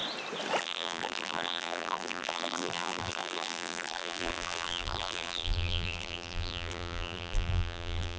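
Water splashing and sloshing as hands push a released chub off in shallow river water, with the biggest splash about four seconds in. After that, a steady low rumble with faint bird chirps.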